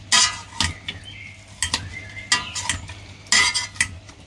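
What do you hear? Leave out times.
Hand potato masher mashing boiled potatoes in a stainless steel pot.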